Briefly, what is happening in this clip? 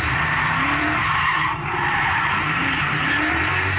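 Heard from inside the cabin: a BMW E36 drift car's swapped Chevrolet LS1 V8, modified to about 600 hp, pulls hard and revs while the rear tyres spin and skid through a drift.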